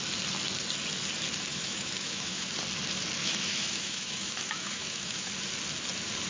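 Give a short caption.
Thick marbled wagyu beef steak sizzling steadily on a hot teppanyaki steel griddle, fat spitting in small crackles.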